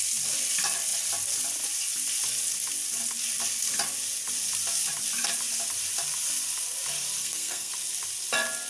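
Chopped red onions sizzling in hot oil in a pot, stirred with a silicone spatula that scrapes and taps against the pot now and then. The sizzle cuts off just before the end.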